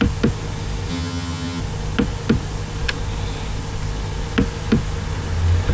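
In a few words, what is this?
computer mouse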